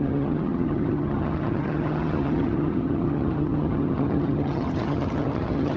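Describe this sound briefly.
Racing enduro motorcycle's engine running hard, heard from a camera mounted on the bike, its pitch holding fairly steady with small rises and dips.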